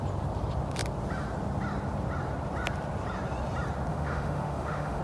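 A bird calling over and over, a short note about twice a second starting about a second in, over a steady low rumble, with two faint clicks.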